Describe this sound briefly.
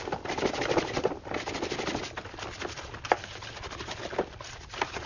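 Cordless drill spinning in about ten short bursts on the screws of a subwoofer's plastic frame.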